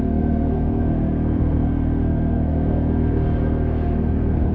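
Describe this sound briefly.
ATV engine running steadily under way, heard from on board.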